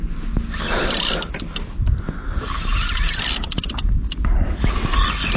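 Spinning fishing reel being wound in by hand in short spells, its gears whirring with rapid fine clicks.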